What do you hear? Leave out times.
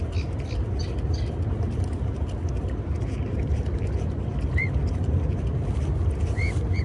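Bird chirps: short, high, arched notes, singly and in quick runs of three to five.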